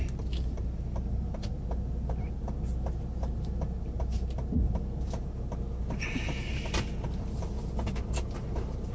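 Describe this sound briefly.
Steady low hum of an SUV's engine heard from inside its rear cargo area.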